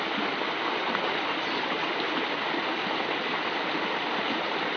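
Water rushing steadily along a narrow concrete drainage ditch, an even, unbroken wash of flowing water.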